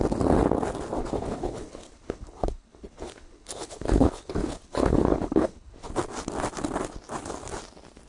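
A thin stick scratched and rubbed against the grille of a Zoom H6 recorder's microphone capsule, as in ear-picking ASMR: close, uneven scraping strokes. There are short pauses about three seconds in and near the end, and a single sharp click just before the first pause.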